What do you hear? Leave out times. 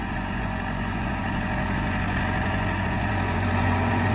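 Massey Ferguson tractor's diesel engine running under load as it pushes a heap of sand with its front blade. The engine grows steadily louder as the tractor comes closer.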